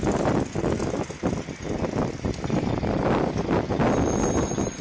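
Loud, gusty rumble of wind and road noise on the microphone of a camera carried on a moving bicycle.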